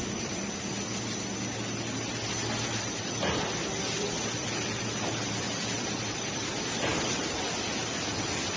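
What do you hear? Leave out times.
Bar production line machinery running: a steady mechanical hum and whir from the conveyor and cooling tunnel.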